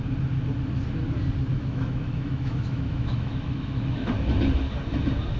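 SBB Interregio passenger train running at speed, heard from inside the carriage: a steady low rumble of wheels on the rails with faint clicks, swelling briefly louder about four seconds in.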